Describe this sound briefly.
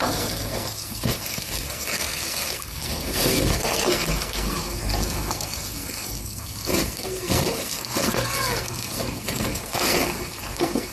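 Hands splashing and stirring water in a wide basin, mixing in white powder, with scattered soft splashes and rustles.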